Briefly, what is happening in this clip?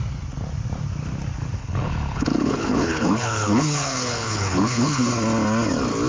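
Dirt bike engine running low and steady.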